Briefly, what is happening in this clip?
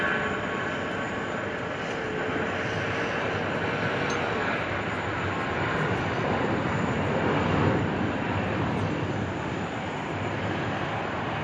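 Boeing 747-400F freighter's four jet engines running loud and steady as it rolls out after landing.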